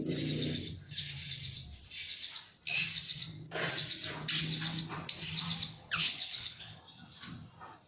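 Blue-crowned hanging parrots (serindit) calling: a string of about eight short, high-pitched calls, roughly one a second, dying away near the end.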